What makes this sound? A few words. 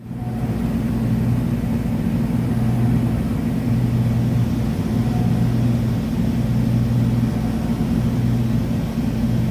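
CNC mill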